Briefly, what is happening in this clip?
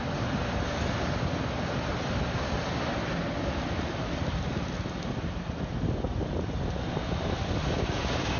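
Liebherr 974 crawler excavator's diesel engine running steadily under load as it digs and loads earth.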